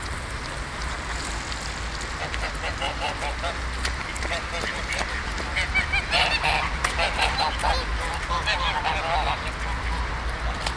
frankfurt, untermainkai, schwäne an der promenade
schwäne am nachmittag an fussgängerpromenande am main
soundmap nrw: social ambiences/ listen to the people - in & outdoor nearfield recordings